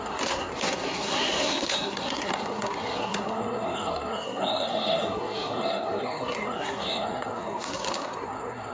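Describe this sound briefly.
Steady outdoor background noise with a few short bird chirps.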